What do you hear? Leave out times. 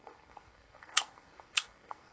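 A man chewing a mouthful of rice and curry.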